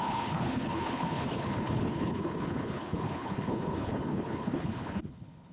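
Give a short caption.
John Deere 6140R tractor's diesel engine working hard under load while pulling a five-furrow Kverneland plough through heavy wet soil, a steady high whine running over the engine noise.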